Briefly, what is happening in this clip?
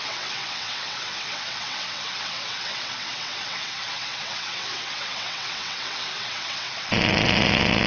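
Steady hiss-like noise.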